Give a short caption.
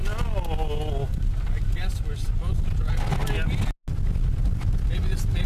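Loud low rumble of a car driving on a wet gravel road, heard from inside the cabin.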